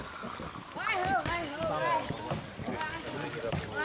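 People's voices calling out and shouting, starting about a second in, with a few sharp clicks.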